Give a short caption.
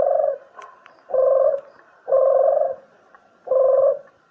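Collared doves cooing.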